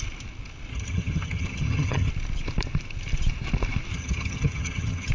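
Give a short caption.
Cube Fritzz 180 full-suspension mountain bike on 27.5-inch wheels riding fast downhill on a dirt trail, heard through a GoPro: a continuous low rumble of tyres on dirt with frequent sharp knocks and clatters as the bike hits bumps.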